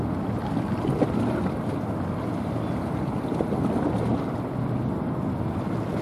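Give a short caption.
Wind buffeting the microphone: a steady rushing noise with small flutters, over a low continuous rumble.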